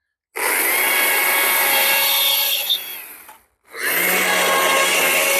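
Stihl MSA 140 C battery chainsaw with a carving bar cutting into wood in two cuts: one of about three seconds that trails off, then a second starting about three and a half seconds in.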